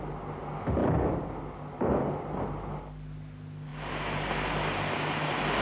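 Two heavy slams of railway carriage doors, about a second apart, then after a short lull a steady hiss starts up about three and a half seconds in.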